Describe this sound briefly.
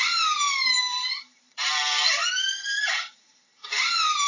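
Killer whale (orca) calls.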